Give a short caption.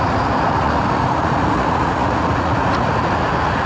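Steady hum of a Skydio R1 quadcopter's propellers in flight, over a broad outdoor noise.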